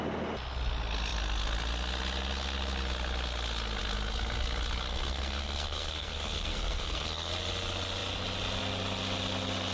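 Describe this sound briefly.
Ford TW-25's six-cylinder turbo diesel, on a straight-through exhaust, working under load pulling a subsoiler.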